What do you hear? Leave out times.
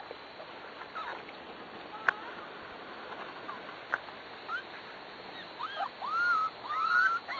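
Pembroke Welsh Corgi puppies whining and squeaking in a run of short high cries.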